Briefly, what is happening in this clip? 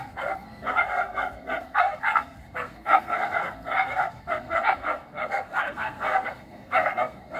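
Dogs barking at each other in a confrontation.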